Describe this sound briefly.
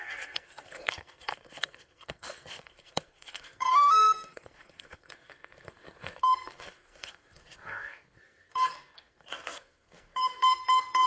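An RC plane's brushless motor speed controller (ESC) beeps its power-up and arming tones through the motor.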